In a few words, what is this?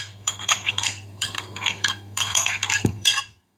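spoon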